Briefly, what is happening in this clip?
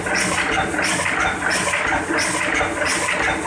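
Heidelberg GTO two-colour sheetfed offset press running in production.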